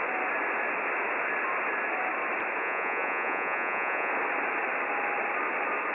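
Audio stream from a 10 GHz WebSDR receiver (satellite LNB and software-defined radio): steady receiver hiss cut off above a narrow passband. A few faint, brief tones at changing pitches sound now and then within the noise.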